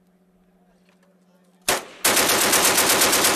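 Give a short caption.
M2 .50-calibre heavy machine gun firing fully automatic.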